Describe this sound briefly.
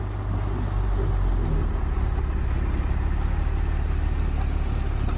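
Army cargo truck's engine running with a steady low rumble as the truck rolls slowly past.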